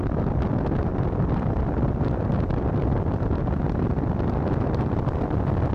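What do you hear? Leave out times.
Steady wind rumble on the microphone of a DJI Action 2 camera mounted on the hood of a moving car, mixed with road and tyre noise.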